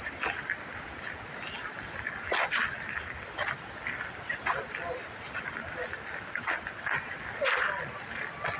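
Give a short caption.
A steady, high-pitched insect chorus trilling without a break, with irregular crunching footsteps on a dry, leaf-covered dirt path.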